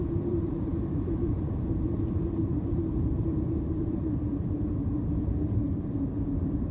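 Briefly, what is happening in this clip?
Car road and engine noise heard inside the cabin while driving at highway speed: a steady low rumble.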